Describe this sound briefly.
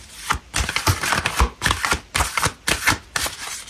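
Tarot cards being shuffled and handled, a faint run of irregular card clicks and taps.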